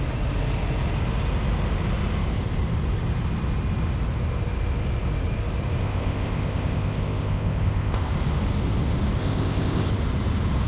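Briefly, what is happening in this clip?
Honda ST1300 Pan European motorcycle's V4 engine running at road speed, its note slowly rising and falling, under heavy low wind rumble on the microphone.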